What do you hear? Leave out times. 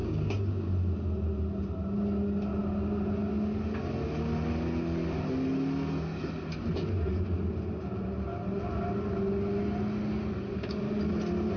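Subaru WRX STI race car's turbocharged flat-four engine, heard from inside the cabin at racing speed. It climbs in pitch again and again as it accelerates, each climb broken off by a gear change. The revs drop off while braking for corners.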